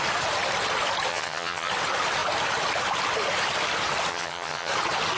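A rocky stream murmuring: water rushing steadily over stones.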